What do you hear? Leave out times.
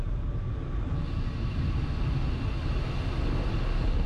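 Steady low rumble and hiss of riding a bicycle along the road, mostly wind on the microphone and tyres rolling.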